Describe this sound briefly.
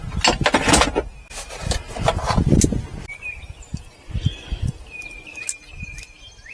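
Handling clatter of tools and loose items.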